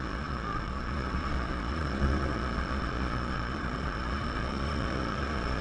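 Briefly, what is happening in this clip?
A 150 cc motorcycle's engine running while riding, with wind rush.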